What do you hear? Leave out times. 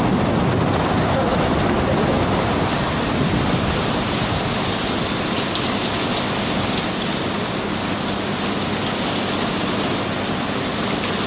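A steady, even hiss.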